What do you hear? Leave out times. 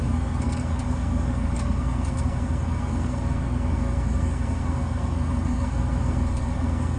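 Steady low mechanical hum with a few steady tones in it, unchanging throughout, with faint scattered clicks and ticks over it.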